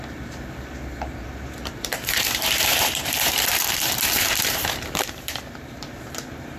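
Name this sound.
plastic bag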